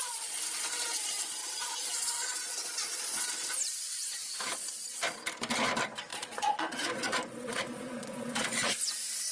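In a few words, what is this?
angle grinder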